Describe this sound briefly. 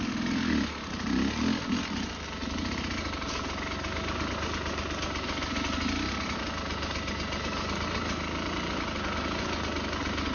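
Dirt bike engine running at low trail speed, the throttle opened and eased off in uneven surges. It settles into a steadier run in the later part.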